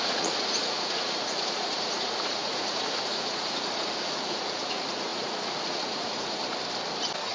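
Steady outdoor background hiss with no distinct event, and a few faint, short high chirps about half a second in.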